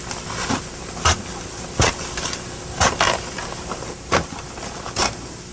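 A long-handled metal blade chopping down into plantain suckers and soil at the base of the plant, to remove the suckers from the mother plant: a sharp strike about once a second, the last ones fainter.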